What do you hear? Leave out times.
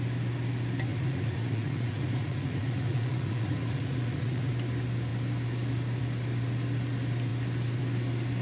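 A kitchen appliance motor running with a steady low hum and an even hiss over it, with a few faint ticks.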